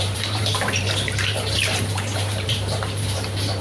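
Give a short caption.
Hands swishing and lifting bunches of red spinach leaves in a plastic basin of water, with irregular splashing and water dripping back into the basin. A steady low hum runs underneath.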